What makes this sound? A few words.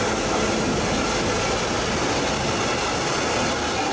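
freight train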